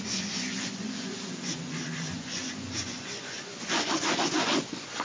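Pencil drawing on paper in short, faint scratchy strokes, growing louder and denser for about a second near the end.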